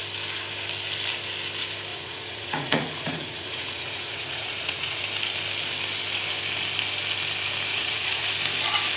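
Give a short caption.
Squid pieces sizzling steadily in a little oil in a nonstick frying pan, with a few sharp knocks scattered through.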